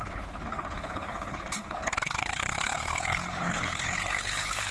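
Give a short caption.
Swaraj 744 FE tractor's three-cylinder diesel engine running under load while its front dozer blade pushes soil. The engine note rises and falls several times.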